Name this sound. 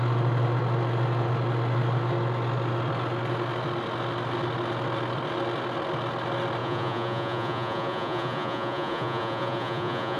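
face mill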